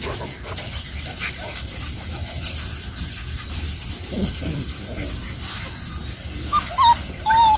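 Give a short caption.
Great Dane puppies whimpering and yipping.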